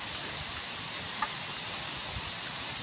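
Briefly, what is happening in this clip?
Steady high-pitched hiss of outdoor background, with a few faint ticks and soft low thumps.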